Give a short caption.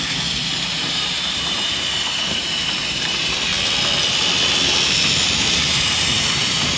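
HO-scale model freight train rolling past on the track.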